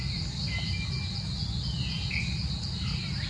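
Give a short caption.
Forest ambience: a steady high insect trill, with scattered bird chirps and a few sharper calls, over a low background rumble.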